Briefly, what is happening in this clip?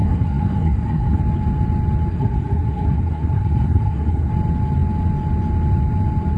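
Steady low roar of a Boeing 787 Dreamliner's engines and rushing air, heard from inside the passenger cabin during the climb after takeoff.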